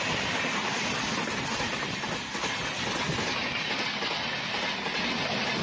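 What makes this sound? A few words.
passenger train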